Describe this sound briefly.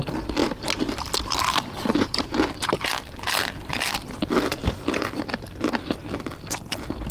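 Close-up eating of baked chicken wings.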